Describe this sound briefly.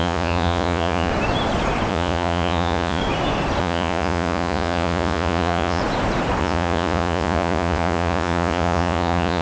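Steady outdoor background hiss with a few faint, scattered bird calls.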